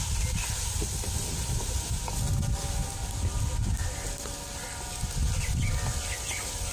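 Chicken frying with spices in a metal pan over a wood fire, sizzling steadily as it is stirred in. A couple of sharp clicks come around the middle.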